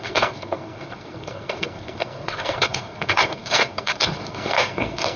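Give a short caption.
Irregular sharp plastic clicks and knocks, about a dozen, from handling an HP 15 laptop's case while its battery latches are released and the removable battery is pulled out of its bay.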